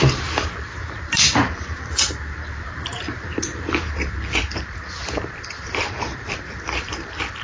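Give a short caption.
A person chewing and biting a mouthful of beef curry, with many short wet mouth clicks throughout.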